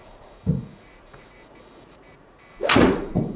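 A three hybrid striking a golf ball off a hitting mat with one sharp, loud crack about two and a half seconds in, trailing off over half a second, followed by a smaller knock just before the end. A faint dull thud comes about half a second in.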